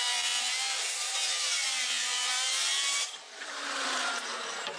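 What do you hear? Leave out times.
Corded circular saw cutting through 15-inch corrugated plastic culvert pipe as the pipe is turned, the motor's whine wavering up and down under load.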